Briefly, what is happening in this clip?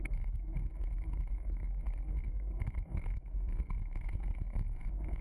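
Steady wind rushing over the microphone of a camera carried on a moving mountain bike, mixed with the rumble of the 29er's tyres rolling over rough, patched asphalt.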